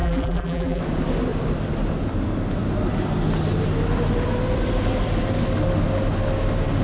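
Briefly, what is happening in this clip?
Steady mechanical hum and rumble.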